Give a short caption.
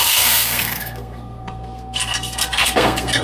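Metal clinking, knocking and scraping from hand tools and the exhaust being worked loose.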